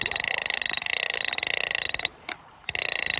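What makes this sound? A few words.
fishing reel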